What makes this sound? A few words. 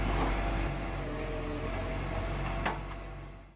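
vehicle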